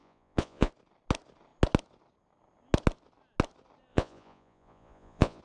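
Pistol fire from several shooters: about a dozen sharp shots in an uneven string, some in quick doubles, each with a short echo.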